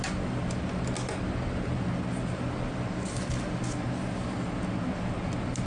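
A few light clicks and taps of hard plastic nail tools and a nail tip being handled on a desk, over a steady low hum.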